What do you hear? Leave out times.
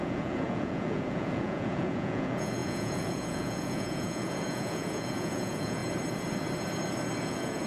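GE E42C (TRA E200-class) electric locomotive standing at the platform with its onboard equipment running steadily.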